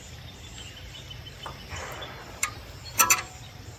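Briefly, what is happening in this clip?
Metal wrench clicking and tapping on the temperature sensor of a small two-cylinder diesel engine as the sensor is loosened. There are a few scattered faint clicks.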